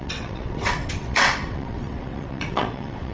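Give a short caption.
Several short clinks and knocks of kitchen utensils and bowls being handled and set down on a wooden table.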